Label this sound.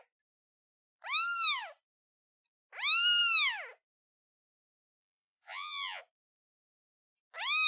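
kitten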